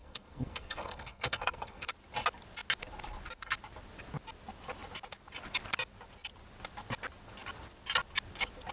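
Torque wrench ratcheting on the small assembly bolts of a three-piece wheel: a run of irregular, rapid metallic clicks and clinks as the bolts are tightened.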